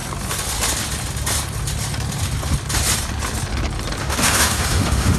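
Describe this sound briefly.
Footsteps of worn leather boat shoes on pavement: a long run of irregular sharp taps over a steady low rumble.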